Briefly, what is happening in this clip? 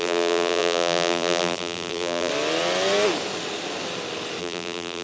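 Triumph Bonneville parallel-twin engine under the rider.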